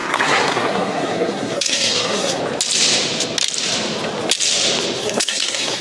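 Sharp cracks of wooden matrag fighting sticks striking, about six at irregular intervals, over a steady crowd murmur.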